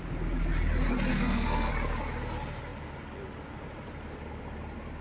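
Highway traffic: a vehicle passes close by, its low rumble swelling and fading over about two seconds, with a brief high hiss just after. A quieter, steady rumble of trucks further along the road follows.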